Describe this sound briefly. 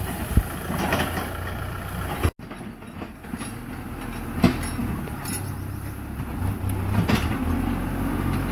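Kubota M6040SU tractor's four-cylinder diesel engine running under load as it drags a disc plough through dry scrub, its note rising and falling, with scattered sharp cracks and snaps over the engine.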